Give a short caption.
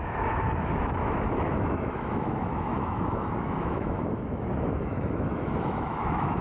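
Airbus A320 jet engines running at low taxi power as the airliner rolls past, a steady noise with wind buffeting the microphone.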